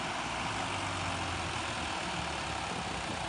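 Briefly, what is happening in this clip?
Two diesel tractor engines, a Farmtrac 60 T20 and a Massey Ferguson 9500, running hard under load as they pull against each other in a tug of war, a loud, steady low drone.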